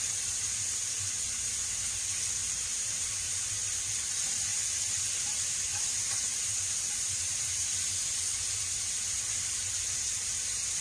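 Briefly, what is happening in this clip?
Beef ribs and sliced onion frying in oil in a pan, a steady sizzle.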